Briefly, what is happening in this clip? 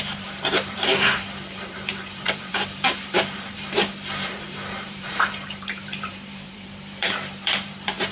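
Grated cucumber being pressed through a plastic sieve to strain out its juice: irregular scraping and tapping on the sieve, with wet liquid sounds.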